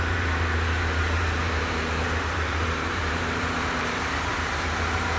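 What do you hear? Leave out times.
Tractor diesel engines running steadily while a tractor-drawn dump trailer tips a load of chopped maize.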